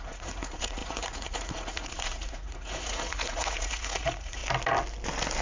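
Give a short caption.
Plastic mailer bag crinkling as it is handled and torn open by hand.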